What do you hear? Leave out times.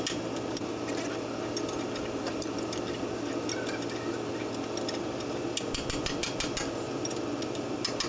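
A steady mechanical hum whose low pitch steps up and down a few times, with several bursts of rapid rattling clicks.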